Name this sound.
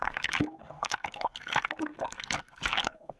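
water splashing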